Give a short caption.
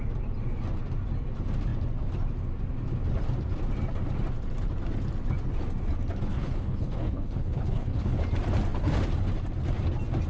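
Box truck's engine running while driving, heard from inside the cab, with road noise and frequent rattles and knocks.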